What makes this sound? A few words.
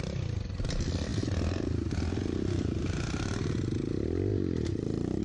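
motorcycle engine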